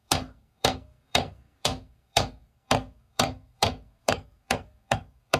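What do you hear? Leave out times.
Mallet striking a metal leather-stamping tool to stamp a design into a leather earring blank: a single blow.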